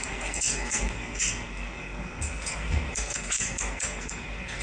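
Footsteps on a hard tiled floor: a series of irregular short clicks and scuffs, with a cluster of sharper ticks about three to four seconds in.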